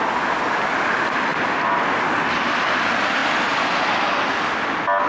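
Steady city street traffic noise, with one short, loud horn toot near the end.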